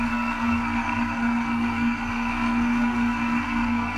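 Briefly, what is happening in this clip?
A John Deere 70's two-cylinder engine running under load while the PTO-driven Mott 88 flail mower spins and chops tall grass: a steady mechanical drone with a constant whine.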